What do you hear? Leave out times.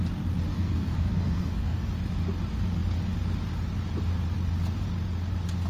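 Steady low hum while lemon and ginger slices simmer in water in a pot on the stove.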